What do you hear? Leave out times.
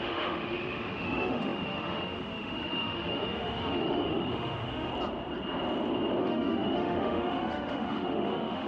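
Beriev Be-200 amphibian's twin D-436TP turbofans running through a display pass.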